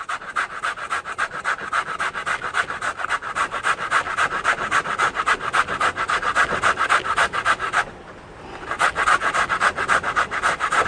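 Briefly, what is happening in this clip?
Sweet potato being grated on a metal box grater: quick, even rasping strokes.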